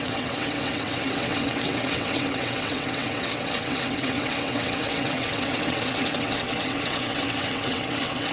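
Change-gear train of an early-1950s Sheldon lathe running, the spur gears meshing with a steady rapid clatter over a low hum; it cuts off suddenly near the end.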